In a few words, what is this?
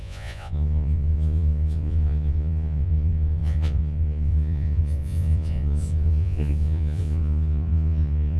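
train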